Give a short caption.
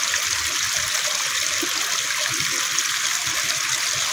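Running water: a steady, even rushing hiss.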